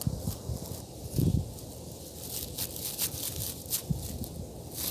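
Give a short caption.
Short grass rustling and crackling as plastic Schleich toy horses are walked through it by hand.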